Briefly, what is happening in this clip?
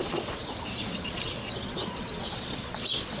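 Outdoor bird chirping: many short, high chirps scattered throughout.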